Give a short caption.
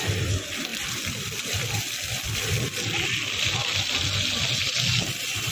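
Ground-level plaza fountain jets spraying and splashing onto wet paving.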